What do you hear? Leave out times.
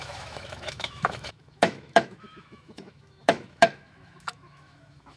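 Cleaver blade knocking down onto a round wooden chopping board as shrimp are cut, in sharp single knocks and short clusters at irregular intervals.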